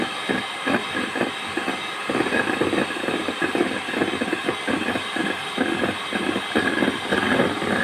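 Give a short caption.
Electric hand mixer running at high speed, its beaters clattering through a thick butter and egg-white cream in a stainless steel bowl.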